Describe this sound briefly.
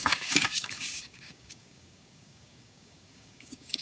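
Pages of a CD booklet being turned and pressed flat by hand.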